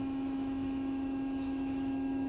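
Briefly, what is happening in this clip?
Steady mechanical hum aboard a container ship under way, a loud unchanging low tone with fainter higher tones over it, from the ship's engines and ventilation machinery.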